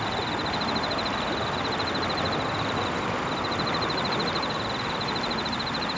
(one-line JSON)
{"title": "대한민국 서울특별시 서초구 양재2동 126 - Yangjaecheon, Autumn, Crickets", "date": "2019-10-27 22:14:00", "description": "Yangjaecheon, Autumn, Crickets\n양재천, 야간, 풀벌레", "latitude": "37.47", "longitude": "127.03", "altitude": "25", "timezone": "Asia/Seoul"}